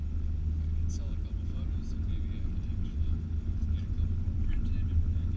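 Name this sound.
car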